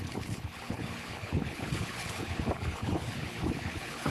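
Plastic packaging crinkling and small parts knocking about in a cardboard box as they are handled, over a low steady rumble.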